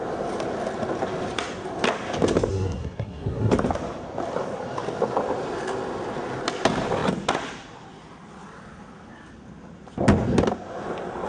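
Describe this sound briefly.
Skateboards rolling on a smooth concrete floor, with repeated sharp clacks of boards striking the floor, ramps and ledges.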